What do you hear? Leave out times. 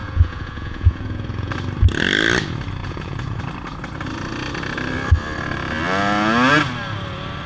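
ATV engine running, its pitch climbing as it speeds up and dropping as it eases off several times.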